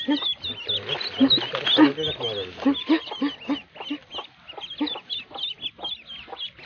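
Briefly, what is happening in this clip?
A group of ducklings peeping, a steady run of short high chirps.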